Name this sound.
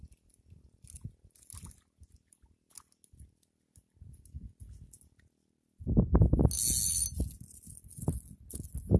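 wind noise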